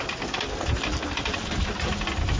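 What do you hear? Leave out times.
Pedal go-kart converted to electric drive, with a car alternator running as its motor, driving along with a steady mechanical whir and rapid rattle.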